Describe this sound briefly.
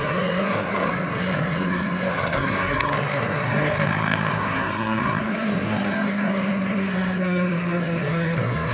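Race motorcycle engine heard onboard, revving up through the gears with three quick upshifts while wind rushes past at speed.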